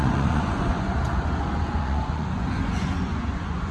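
Street traffic noise: motor vehicles running and passing on a rain-wet city street, a steady low rumble with a hiss over it.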